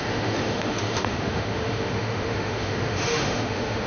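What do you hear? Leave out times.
Small plastic clicks as nylon cable ties are pulled tight around wiring.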